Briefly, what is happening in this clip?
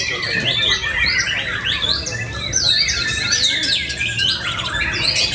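White-rumped shama (murai batu) singing without a pause: a dense, unbroken stream of fast, varied high whistled phrases and calls.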